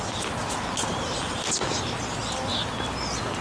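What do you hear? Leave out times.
Tennis rally on a hard court: sharp pops of racket strings striking the ball.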